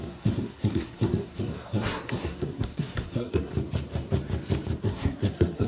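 Rapid, rhythmic chopping of meat and fat with a heavy zırh knife on a chopping board: dull knocks about four to five a second, keeping up an even pace, as the meat is hand-minced for Adana kebab.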